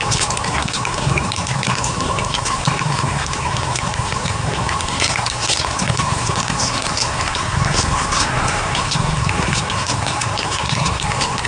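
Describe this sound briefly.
A cat licking paste from a squeezed treat tube: faint, quick wet clicks and smacks of the tongue and mouth.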